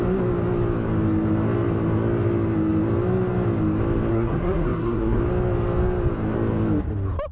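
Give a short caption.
Can-Am Maverick X3 Turbo RR's turbocharged three-cylinder Rotax engine revving up and down as the machine is driven hard.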